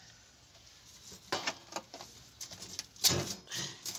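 Loose 1.5 mm sheet-steel floor panel being pushed and worked by hand into the car's floor pan, giving a run of metal clunks and rattles, the loudest a little after three seconds in.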